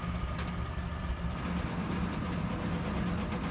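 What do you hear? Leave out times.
1941 Chevrolet army wrecker truck's engine idling steadily.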